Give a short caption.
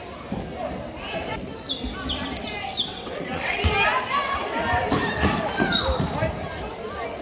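A basketball being dribbled and bouncing on a hardwood gym floor, with repeated sharp thumps throughout. Voices of players and spectators call out and chatter, all echoing in a large gym.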